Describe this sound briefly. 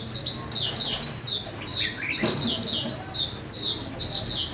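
A songbird twittering in a fast, unbroken stream of high, quick chirps, with a lower, falling note now and then.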